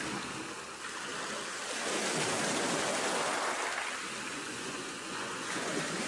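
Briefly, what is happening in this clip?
Sea surf.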